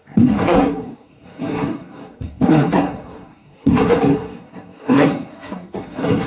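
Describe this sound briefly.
Hoover front-loading washing machine's drum tumbling a wet bath mat and mop.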